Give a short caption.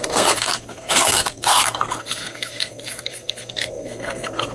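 Small plastic zippered cases and containers being handled and opened: short, irregular bursts of crackling, scraping and clicking plastic with quiet gaps between.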